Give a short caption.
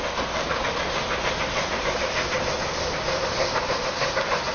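A steam train running, with wheels clicking over the rail joints and steam hissing. The sound is continuous.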